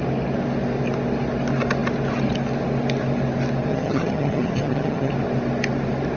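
A steady low hum, with faint scattered clicks and rustles as a hand picks through a cardboard chicken nugget box.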